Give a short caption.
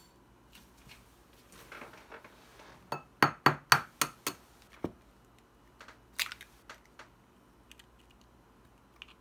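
A small porcelain dish set down and a raw egg tapped and cracked open over it.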